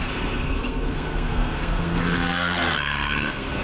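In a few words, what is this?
ATV engine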